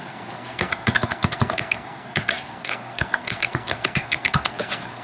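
Computer keyboard being typed on: a quick, uneven run of key clicks starting about half a second in and stopping near the end.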